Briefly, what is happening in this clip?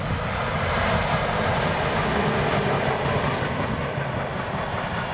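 Electric locomotive hauling a passenger train passing close by.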